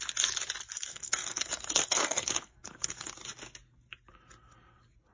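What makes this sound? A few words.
foil wrapper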